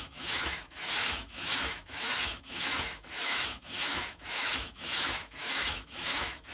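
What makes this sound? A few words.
knitting machine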